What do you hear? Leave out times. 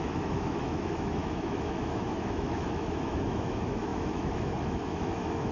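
Asphalt paver working as it lays hot mix: the engine and machinery give a steady, even drone with a constant hum.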